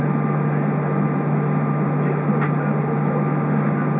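Steady cabin noise inside a taxiing Airbus A320: engines at idle and air-conditioning rush, with a strong low steady hum. A faint click a little past halfway.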